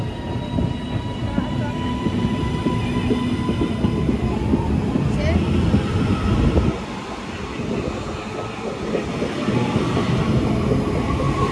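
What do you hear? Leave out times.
Northern Class 331 electric multiple unit running along the platform close by, with a rumble of wheels on rail under a thin steady whine from its electric traction equipment.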